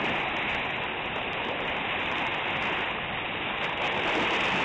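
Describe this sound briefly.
Loud, steady rushing of rough sea and wind, swelling and easing slightly, with no distinct engine note.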